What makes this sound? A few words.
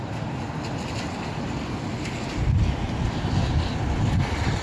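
wind and rain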